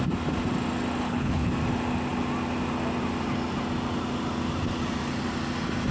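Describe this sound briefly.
Steady hum of a crane's engine as it hoists a chain-slung platform.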